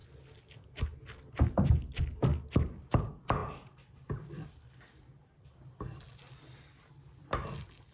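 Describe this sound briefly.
Heavy cleaver chopping a wet mound of minced meat, onion and herbs on a thick wooden chopping board.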